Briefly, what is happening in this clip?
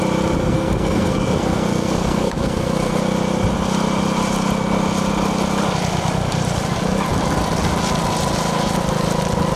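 An engine or motor running steadily with a constant hum.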